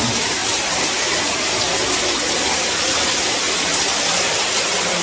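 Overhead shower spraying steadily, water pouring down onto a man's head and shoulders and splashing on the tiled floor.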